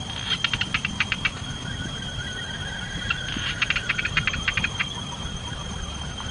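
Insects singing in steady high-pitched tones, with two short runs of rapid clicking, each about a second long, one early and one around the middle.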